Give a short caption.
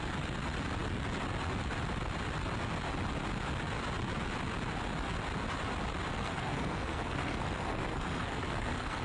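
Tornado wind roaring over a tornado probe's microphone: a loud, steady rush of noise with no break.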